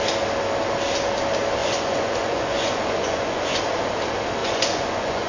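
Vegetable peeler scraping the skin off a cucumber in short repeated strokes, roughly one a second, over a faint steady hum.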